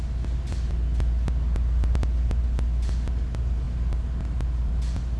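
Steady low electrical or ventilation hum in a gym room, with scattered light ticks and a soft breath-like hiss about every two seconds.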